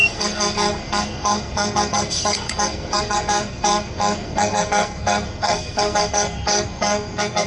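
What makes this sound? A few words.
car horn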